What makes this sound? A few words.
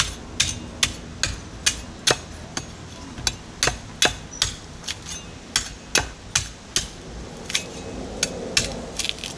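knife chopping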